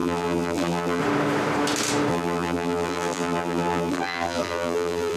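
Steady mechanical hum of a foundry crucible furnace, with scattered short metal clinks from tongs and rods. A little past four seconds there is a louder metallic clank with a brief ringing tone, and after it the hum carries on at a slightly different pitch.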